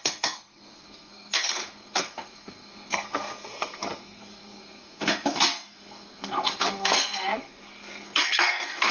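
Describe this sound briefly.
Stainless steel tongs clinking and scraping against a steel cooking pot and a wire mesh strainer as potato chunks are dropped into a thick spice paste: a run of irregular metallic clinks and knocks.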